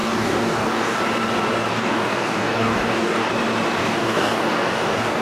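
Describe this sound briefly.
New York City subway train running along an underground station platform.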